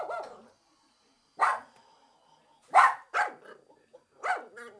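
A Japanese Chin ends a drawn-out, wavering howl, then gives five short, sharp barks, spaced a second or so apart and bunching together near the end.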